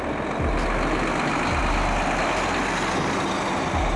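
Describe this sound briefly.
Volvo FH truck with tall custom exhaust stacks driving past, its engine and road noise loud and steady.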